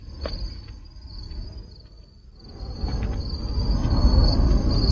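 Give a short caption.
Crickets chirping in a steady, pulsing high trill over a low background hum.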